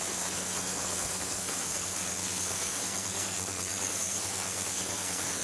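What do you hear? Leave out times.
Ultrasonic tank running with its liquid circulating.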